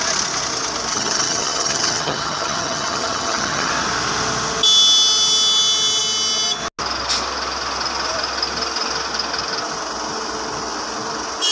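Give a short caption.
Heavy diesel engines of an excavator and dump trucks running steadily.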